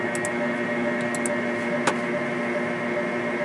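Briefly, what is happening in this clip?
Steady hum of running equipment fans, holding several steady tones.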